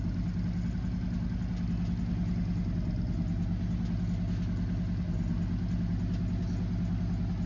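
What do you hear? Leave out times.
Harley-Davidson Street Glide's V-twin engine idling steadily at about 1,190 rpm, shortly after a cold start.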